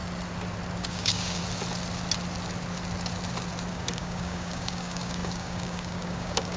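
Beef steaks sizzling on a wire grill over a charcoal fire: a steady hiss with a handful of sharp pops.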